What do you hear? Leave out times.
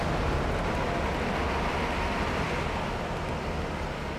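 Honda scooter riding on a road: engine running under steady road and traffic noise.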